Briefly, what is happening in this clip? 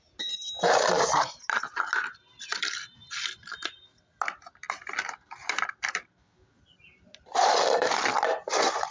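Hard plastic bowls of a compartment snack tray clattering and clinking against each other and the tray as they are fitted into place, in irregular short knocks with a few brief ringing clinks.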